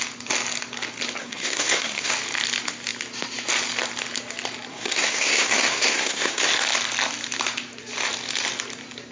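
A plastic zip-top bag stuffed with cotton is squeezed and kneaded by hand, crinkling over and over in irregular bursts. The crinkling dies down near the end.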